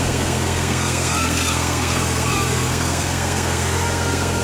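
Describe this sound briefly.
Al-Ghazi tractor's diesel engine running steadily, heard from the driver's seat as the tractor drives, a constant low drone with no change in speed.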